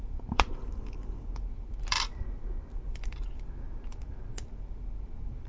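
Jewelry pliers and thin copper wire handled while wrapping a wire loop: scattered light clicks and taps, with a sharper click just under half a second in and a short scratchy scrape about one and a half seconds in.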